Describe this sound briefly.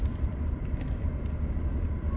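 Vehicle engine running at idle or low speed, a steady low rumble.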